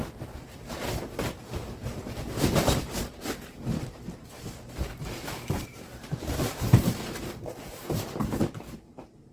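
Cardboard shipping box being pulled and torn off a steel scooter crate: irregular scraping, crinkling and knocks that stop about eight and a half seconds in.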